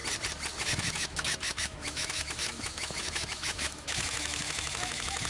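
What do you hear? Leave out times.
Airsoft electric rifles firing full-auto in bursts: a rapid mechanical clatter of shots.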